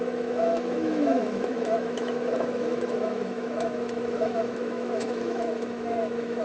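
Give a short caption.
A steady low hum with a regular warble runs throughout, with a few light clicks of a knife on a plastic cutting board as chicken thighs are trimmed.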